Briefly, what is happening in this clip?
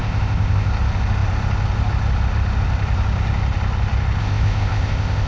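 Diesel tractor engines working steadily under load while ploughing.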